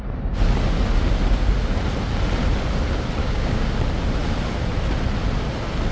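Steady rushing noise of highway traffic mixed with wind on the microphone, growing louder and fuller about half a second in.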